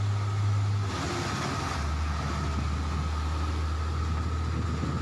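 Heavy diesel trucks running past close by on a wet dirt haul road: a dump truck, then a crane-equipped flatbed truck. The low engine note drops about one and a half seconds in, and a short hiss comes with the change.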